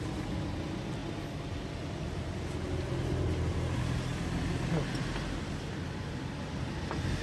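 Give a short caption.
Steady low vehicle rumble with a few sharp metallic clicks while a new driveshaft is worked into a Renault Master 3 van's gearbox.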